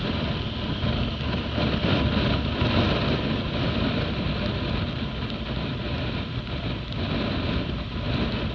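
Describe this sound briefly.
Motorcycle riding along a wet mountain road at low speed, its engine running under steady wind noise on the onboard microphone.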